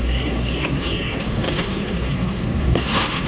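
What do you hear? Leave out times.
Dry, gritty crumbs of crumbled grey 'biscuits' pouring from the hands and rustling as fingers rake through a bucketful, with a few sharp crunches as bigger lumps fall or crush.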